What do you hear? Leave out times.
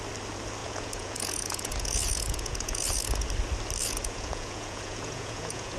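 KastKing Zephyr 1000 spinning reel's drag clicking in bursts as a hooked chinook salmon pulls line against it.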